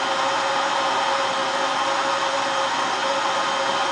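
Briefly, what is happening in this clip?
Milky Plant plant-milk maker's motor spinning its blade to grind cashews with water.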